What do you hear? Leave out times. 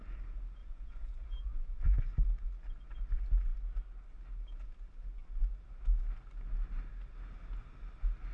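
Mountain bike descending a rough dirt trail at speed, heard from a camera on the rider: wind buffeting the microphone, with the bike rattling and knocking over bumps.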